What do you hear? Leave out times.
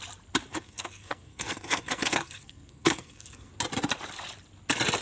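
A hoe blade chopping and scraping into wet mud and shallow puddle water, cutting a drainage channel.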